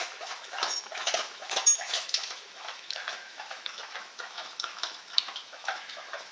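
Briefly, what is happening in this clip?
Golden retriever chewing a hard dog bone: a steady run of irregular crunches and clicks as her teeth break it into crumbs.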